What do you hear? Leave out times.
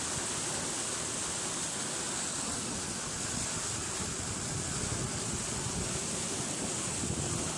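Steady rushing and splashing of a vehicle's tyres driving through shallow floodwater on the road, heard from inside the vehicle.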